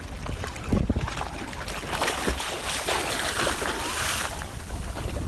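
A swimmer splashing in harbour water, with a louder stretch of splashing about three to four seconds in as she ducks under.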